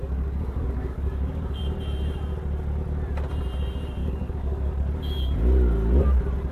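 Kawasaki ZX-10R superbike's inline-four engine idling steadily at standstill.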